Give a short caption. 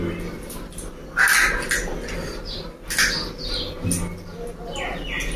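Close-miked eating of pani puri: crisp hollow puri shells cracking and crunching, with wet mouth sounds of slurping and chewing. Sharp crunches come at irregular intervals.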